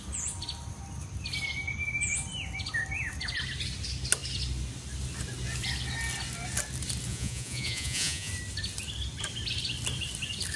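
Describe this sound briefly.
Small birds chirping and calling over and over.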